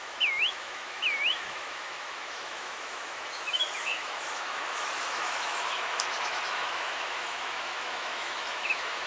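A distant train approaching on the main line: a steady rushing rail noise that slowly grows louder. A bird gives two short swooping chirps near the start, with a few brief chirps later.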